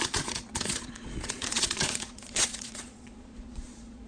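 Foil wrapper of a 2019 Panini Certified football card pack crinkling sharply as it is torn open and the cards are slid out. The crinkling dies down after about three seconds, leaving a faint steady hum underneath.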